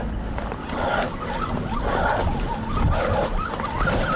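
Road traffic passing, a steady low rumble mixed with open-air noise.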